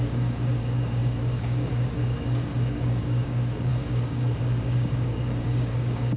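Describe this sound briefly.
1953 Hobart 20-quart stand mixer running steadily with a loud, even motor hum. Its dough hook is turning flour and water together into pizza dough.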